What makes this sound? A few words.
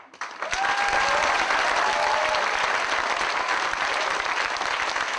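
audience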